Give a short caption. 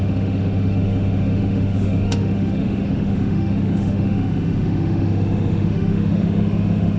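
A vehicle's engine running with a steady low hum, heard from inside the cab as it rolls slowly.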